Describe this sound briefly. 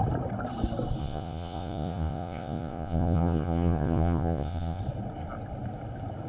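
Scuba divers breathing underwater through regulators, heard on an underwater camera.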